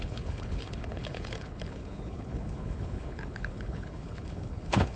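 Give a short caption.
Wooden longbow drawn with a flaming arrow, with faint scattered clicks while it is held.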